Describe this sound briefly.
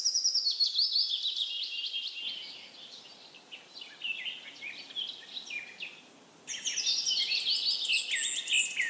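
Several songbirds singing and chirping over one another in high, rapid trills and repeated notes, with brief lulls.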